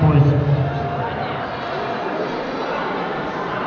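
Speech echoing in a large sports hall. After about a second it gives way to the hall's steady background murmur.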